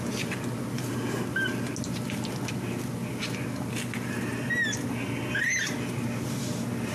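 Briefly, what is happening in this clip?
Ragdoll kittens giving a few short, high mews.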